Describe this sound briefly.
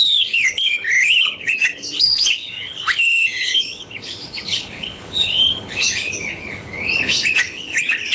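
Oriental magpie-robin singing hard and without a break in a fighting mood: a fast, varied run of loud whistles and notes sliding up and down.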